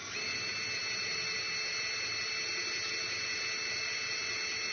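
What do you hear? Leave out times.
Cordless drill spinning a small turned metal part while sandpaper is pressed against it: a steady motor whine with a sanding hiss.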